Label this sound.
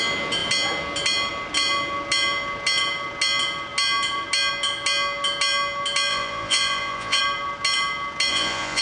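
crossing bell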